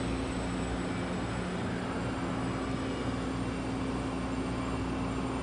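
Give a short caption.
Inside an MTR Tung Chung line A-train electric multiple unit on the move: a steady electric whine and low hum from the train's drive.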